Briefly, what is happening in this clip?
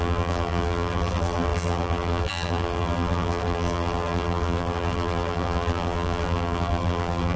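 Steady low mechanical hum, like a household appliance running.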